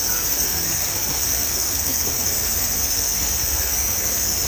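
Steady high-pitched insect chorus buzzing without a break, over a low steady rumble.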